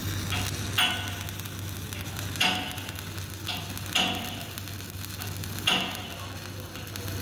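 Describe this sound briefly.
Stick (SMAW) welding arc burning a wet electrode.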